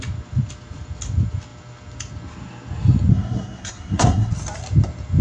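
Close-up chewing and mouth sounds of someone eating, irregular soft low thuds with a few sharp clicks or smacks, the loudest a little under four and a half seconds in.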